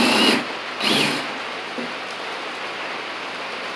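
Handheld power drill driven into wooden shelf framing in two short bursts: the first lasts until just before half a second in, the second is briefly run about half a second later, its motor whine rising.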